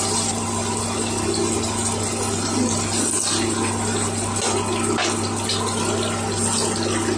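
Boiled chickpeas being tipped into a pan of fried onion-and-spice masala: a soft, steady wet hiss, with a few sharp clinks of utensils against the pan in the middle.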